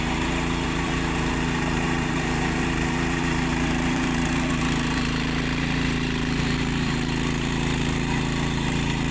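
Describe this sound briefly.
Walk-behind power weeder's small engine running steadily as it tills a muddy, flooded paddy field.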